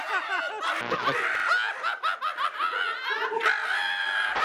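A group of people laughing loudly together, several voices overlapping in quick, shrill bursts of cackling.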